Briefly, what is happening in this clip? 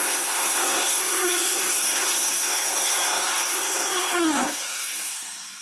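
Angle grinder with a cutting disc running and slicing lengthwise through a plastic drum: a loud, steady whine with the rasp of the cut.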